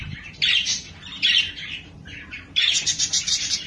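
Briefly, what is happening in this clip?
A flock of budgerigars chattering and warbling.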